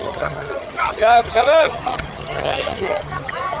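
Voices of people in a crowd some way off, with a couple of loud, high-pitched calls between about one and two seconds in and fainter voices afterwards.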